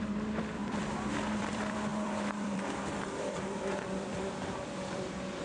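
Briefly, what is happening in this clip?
Mercury Verado 250 Pro supercharged inline-six outboard driving a Phantom 23XL race boat at full speed: a steady, high engine drone.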